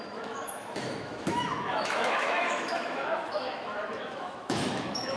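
Volleyball rally in an echoing gym: the ball is struck with sharp slaps, hardest about one and a half seconds in and again near the end, and sneakers give short squeaks on the floor. Players and spectators shout and cheer, swelling after each hit.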